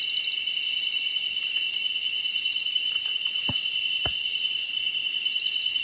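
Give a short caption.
Night chorus of crickets and other insects: a steady high-pitched trill.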